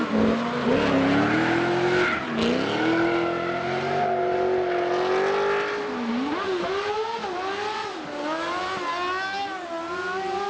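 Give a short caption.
Competition car drifting: the engine revs up and down again and again as the throttle is worked, with tyres squealing.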